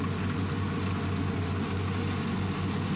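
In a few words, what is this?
combine harvester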